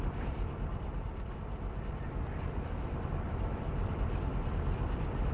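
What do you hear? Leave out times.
Loud, steady rumble of road traffic, heavy in the low end, starting abruptly.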